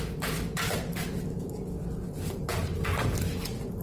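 Tarot cards being handled and shuffled: a handful of soft, irregularly spaced card flicks and slaps.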